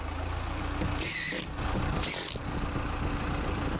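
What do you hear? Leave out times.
Cordless impact driver sinking screws into OSB wall sheathing in four short bursts of hammering, over the low, steady idle of a forklift engine.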